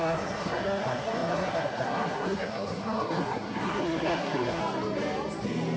köln, alcazar - fc köln anthem
at this place, cologne carnival survives the whole year. what you hear is the hymn of cologne soccer club fc köln.
Cologne, Germany